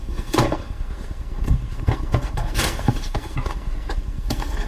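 A cat playing in the background: scattered, irregular taps and knocks, the sharpest about half a second in.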